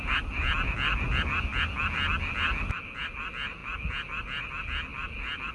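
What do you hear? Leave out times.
A dense chorus of frogs calling in fast, overlapping pulses.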